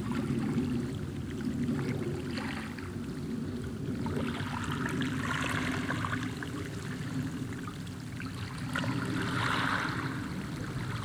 Sveio, Norwegen - Norway, Keksje, waves, in mild wind
At the stoney coast of the Bomlafjord on a mild windy summer morning. In the distance a plane crossing the sky.
international sound scapes - topographic field recordings and social ambiences